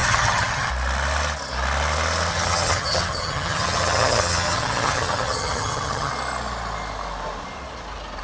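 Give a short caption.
Vammas RG 181 grader's straight-piped Valmet 612 inline-six diesel running and working, its engine speed rising and falling.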